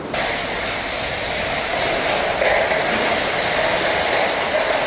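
Torrential storm rain lashing down with wind, a steady dense rushing noise that sets in abruptly under half a second in.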